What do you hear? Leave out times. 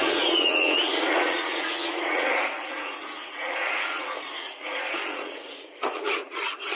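An angle grinder with a flap disc grinds along a leaf-spring steel machete blade.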